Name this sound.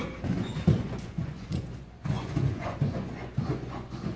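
horse hooves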